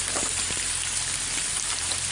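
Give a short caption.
Steady rain falling: an even hiss with many separate drops striking close by at irregular moments.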